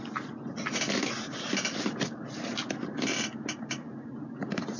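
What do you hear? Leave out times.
Newborn kittens stirring on towels.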